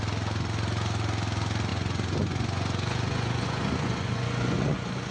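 A vehicle's engine running at a steady, even speed while driving, heard from on board, with a constant rushing noise over it.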